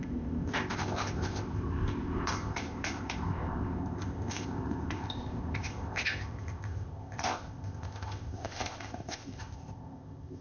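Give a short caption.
Eggs cracked one after another against the rim of a bowl and their shells broken open.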